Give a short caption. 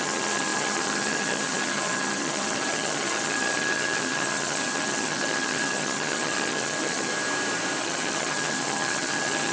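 Matsuura RA1 CNC vertical machining center running: a steady whirring hiss with a thin, steady high whine through it.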